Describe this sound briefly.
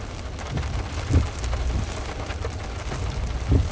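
Heavy rain falling on a moving car, heard as a steady hiss over a low road rumble.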